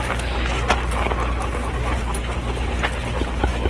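Dogs panting close by, with scattered light scuffs and clicks from paws moving on gravel.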